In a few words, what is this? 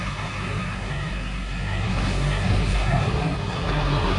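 truck engine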